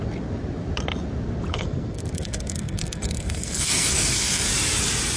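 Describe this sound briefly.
Steak sizzling in a frying pan over a campfire as the pan flares up in flames.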